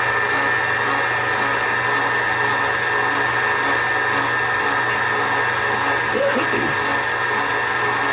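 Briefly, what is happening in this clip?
Electric mixer running at a steady speed, mixing the dry ingredients (flour, yeast, sugar and salt) for a yeast dough, with a faint regular beat under its whine.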